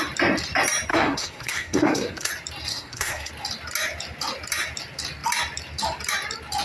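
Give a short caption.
Automatic side anchor chain-making machine running and forming wire into chain, clattering with rapid, regular clicks of its moving parts.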